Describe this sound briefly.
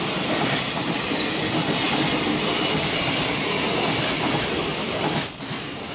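Container wagons of a freight train running past at speed, their wheels clattering over the rail joints in a fast, continuous run of clicks.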